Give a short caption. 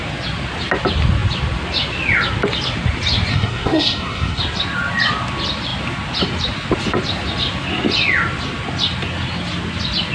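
Birds chirping over and over in short high notes.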